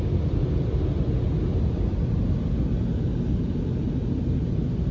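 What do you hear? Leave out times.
Touchless car wash equipment heard from inside the car's cabin: a steady, loud rushing noise with no breaks.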